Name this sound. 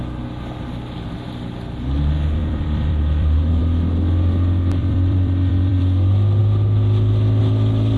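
outboard motor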